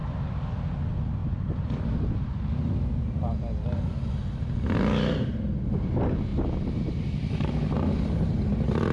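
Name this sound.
motorcycle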